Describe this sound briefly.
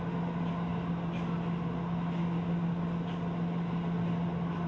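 Interior running noise of a Tokyo Metro Ginza Line subway train under way: a steady rumble of wheels and running gear with a constant low hum.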